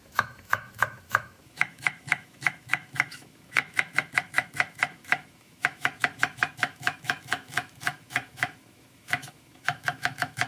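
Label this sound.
knife chopping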